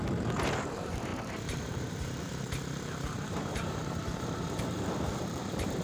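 Yamaha Scorpio-based cafe racer's single-cylinder four-stroke engine running steadily as the motorcycle is ridden, through its custom handmade exhaust.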